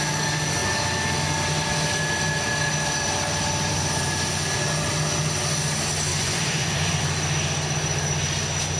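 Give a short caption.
Three Pacific National 82 class diesel-electric locomotives, each with a two-stroke EMD V12 engine, hauling a loaded coal train up a grade under heavy load. The engines drone steadily, with several steady high-pitched whines above them.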